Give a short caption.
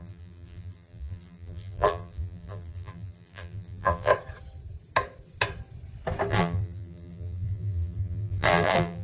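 Green apple slices being dropped into a ceramic-coated frying pan.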